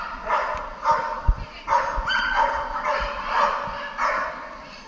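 A dog barking over and over, about two barks a second, stopping about a second before the end.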